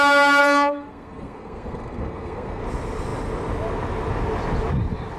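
Train horn giving one steady-pitched toot about a second long, followed by a low steady rumble of the train and surroundings.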